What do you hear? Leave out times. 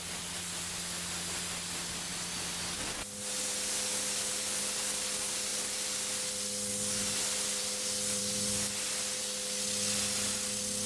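Pressure washer running: a steady machine hum under the hiss of the high-pressure water spray.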